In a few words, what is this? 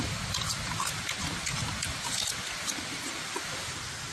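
clicks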